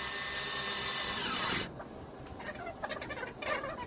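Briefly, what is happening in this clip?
Electric wire-rope hoist motor whining as it winds the hook up. It makes three runs.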